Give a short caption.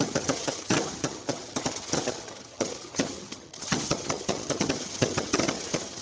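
Aerial fireworks going off in rapid succession: many sharp bangs and crackles.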